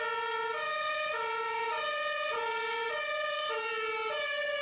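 Ambulance two-tone siren (German Martinshorn-style) sounding steadily, swapping between a low and a high note roughly every half second.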